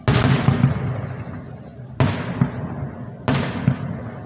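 Aerial firework shells bursting: three sharp bangs, one just after the start, one about two seconds in and one about three and a half seconds in, each trailing off in a fading echo.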